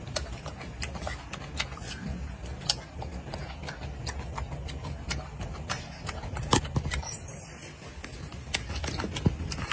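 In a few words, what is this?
clicks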